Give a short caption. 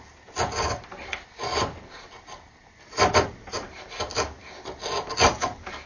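Chisel paring out the fibres inside a mortise in a cherry chair leg: irregular short scraping and shaving strokes.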